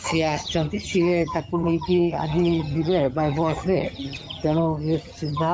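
Desi chickens clucking over and over in short calls, with many high, quick peeping calls over the top.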